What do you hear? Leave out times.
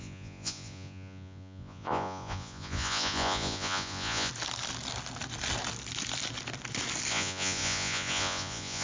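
Plastic shrink wrap on a cardboard trading-card box being slit with a knife and torn off, crinkling and crackling in spells. After a few sharp clicks.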